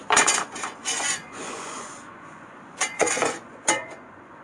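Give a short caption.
Wooden boards being handled and set down on a workbench: irregular bursts of knocks and clatter, wood striking wood.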